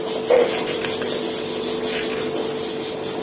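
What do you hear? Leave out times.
Kitchen knife slicing a small yellow eggplant held in the hand, the slices dropping into a stone mortar: a few scattered clicks and taps over a faint steady hum.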